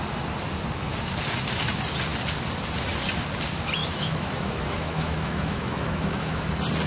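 Dry fallen leaves rustling and pattering in short spells, with one short high chirp about halfway through and a low steady hum in the second half.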